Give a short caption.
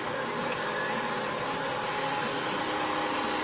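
Bench-mounted electric stone-cutting circular saw running steadily, its water-fed blade cutting through stone slabs.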